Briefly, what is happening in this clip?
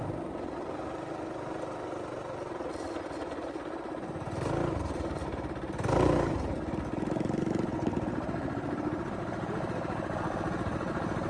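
Small single-cylinder four-stroke mini bike engine running while riding.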